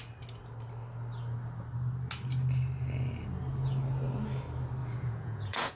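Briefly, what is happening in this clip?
Stanley Bostitch manual staple gun firing staples through fabric into a wooden chair seat.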